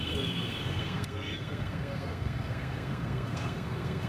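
Steady road traffic noise with indistinct voices mixed in. A thin high tone sounds at the start and briefly again about one and a half seconds in.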